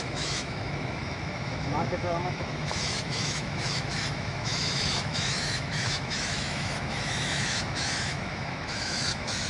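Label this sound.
aerosol spray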